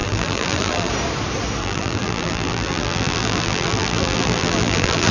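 Ocean surf washing on the beach with wind buffeting the microphone; a wave breaks louder about four and a half seconds in, and a brief high chirp sounds near the end.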